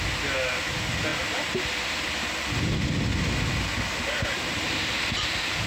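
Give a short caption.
Steady background hiss of control-room equipment.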